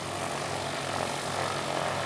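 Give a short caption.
An engine running steadily.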